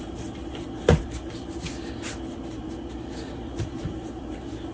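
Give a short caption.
Hands pressing and shaping a ball of pie dough on a floured wooden cutting board: soft rubbing and pats.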